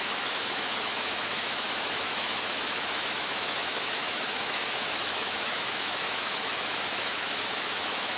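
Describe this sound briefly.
Aircraft engine and propeller running steadily on the ground during an engine run, heard as an even, unbroken rush of noise with no clear beat or change.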